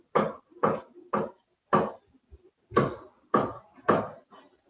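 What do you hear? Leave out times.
Stylus or pen strokes on a writing tablet during handwriting.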